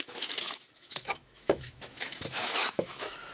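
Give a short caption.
Dense foam packing blocks pulled off a polymer rifle stock and set down: irregular scraping and rustling of foam against plastic and cardboard, with a few knocks.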